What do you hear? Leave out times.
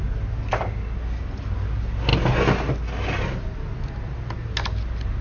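Small metal clicks and scrapes as a pick works the snap ring out of a Ford 10R80 CDF clutch hub, over a steady low shop hum.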